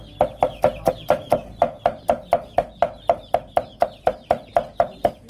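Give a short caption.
Cleaver mincing garlic on a thick round wooden chopping block.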